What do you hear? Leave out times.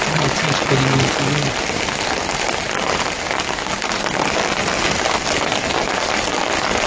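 Steady rain falling, an even hiss with many separate drop impacts ticking through it.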